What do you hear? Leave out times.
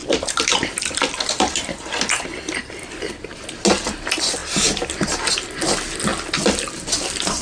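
Close-miked eating sounds: wet, irregular chewing and lip smacking as mouthfuls of rice are eaten by hand, mixed with the squish of fingers working rice in a metal wok. A few louder smacks stand out now and then.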